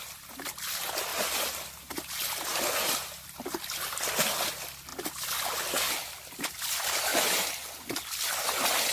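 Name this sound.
bucket splashing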